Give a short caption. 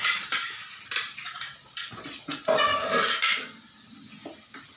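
Steel spoon scraping and clinking against a steel mixer-grinder jar and its lid, scooping out wet ground chutney paste, in many short irregular strokes.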